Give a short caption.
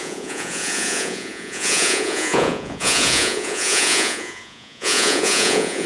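Brushless 1/10 RC drift car driven in short bursts of throttle on a tiled floor: the motor and the hard drift tyres sliding on tile come and go in repeated surges.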